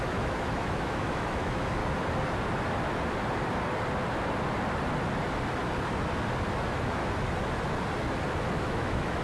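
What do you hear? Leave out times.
Steady rush of air and fan noise on an E-flite Viper 70 mm electric ducted-fan RC jet in flight.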